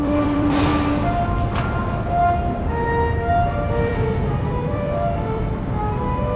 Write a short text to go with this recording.
"Round five p.m. terrace with violin, bells and barking Lucy in the time of COVID19": soundscape. Chapter CLXXIV of Ascolto il tuo cuore, città. I listen to your heart, city, Wednesday, May 20th, 2021. Fixed position on an internal terrace at San Salvario district Turin. A violin is exercising in the south, shortly after 5 p.m. the bells ring out and Lucy barks and howls, as is her bad habit. More than one year and two months after emergency disposition due to the epidemic of COVID19. Start at 4:53: p.m. end at 5:24 p.m. duration of recording 30’43”